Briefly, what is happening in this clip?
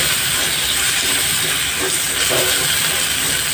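Chopped tomato and onion masala sizzling in hot oil in a pan, with a steady frying hiss, as a wooden spatula stirs it with a few light scrapes against the pan.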